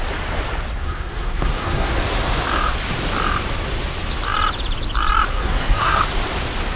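Ocean surf washing steadily on a beach, with a handful of short calls rising over it near the middle.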